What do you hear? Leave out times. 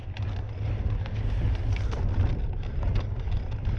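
Wind rumbling and buffeting on the microphone, with steady rattling and clicking over it.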